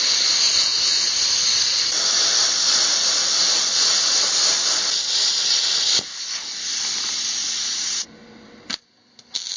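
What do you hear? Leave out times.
Stick (arc) welding on a steel plate.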